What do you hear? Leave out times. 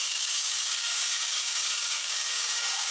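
Sawmill band saw ripping a long wooden plank along the grain: a loud, steady hiss of the blade cutting through the wood.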